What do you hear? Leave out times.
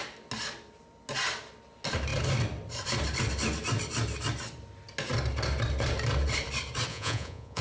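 Metal spatulas scraping a Coca-Cola ice cream mix across a stainless steel rolled-ice-cream cold plate as it freezes.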